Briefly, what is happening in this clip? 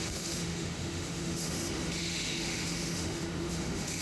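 MIG welding arc on steel crackling and hissing in several short bursts.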